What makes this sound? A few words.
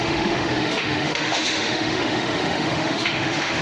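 laminating machine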